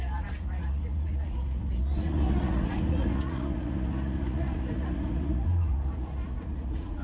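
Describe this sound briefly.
Interior sound of an Enviro400 MMC hybrid double-decker bus with BAE Systems hybrid drive on the move.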